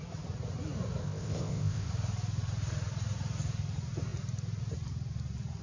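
Low, steady rumble of a passing motor vehicle, swelling about half a second in and slowly fading.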